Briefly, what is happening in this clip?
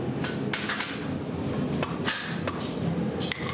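Hand hammer striking hot steel on an anvil in uneven blows, some with a short metallic ring. Under them runs the steady roar of gas forge burners.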